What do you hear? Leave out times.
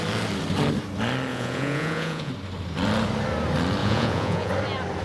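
Off-road 4WD engines revving hard, the pitch climbing and dropping again and again as the vehicles are driven through deep mud.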